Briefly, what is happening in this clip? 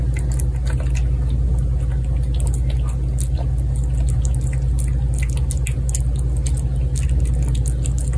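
A cat eating wet cat food from a plate: quick, irregular wet clicks and smacks of chewing and lapping.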